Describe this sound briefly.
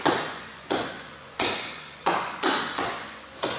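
Metal clogging taps on a dancer's shoes striking the floor in a step sequence: about eleven sharp taps in an uneven rhythm, each ringing briefly.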